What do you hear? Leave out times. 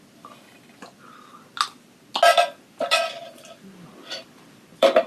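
A spoon scraping and clicking against the inside of a metal can of crushed pineapple: about seven short, sharp strokes at uneven intervals.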